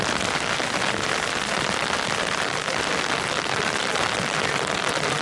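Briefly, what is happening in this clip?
Steady patter of falling rain, a dense even hiss of fine drops.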